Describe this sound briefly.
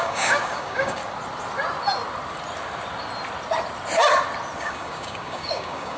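A dog barking off and on.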